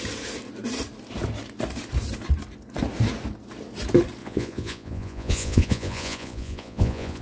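A small cardboard box being torn open: irregular tearing and rustling of cardboard with scattered knocks.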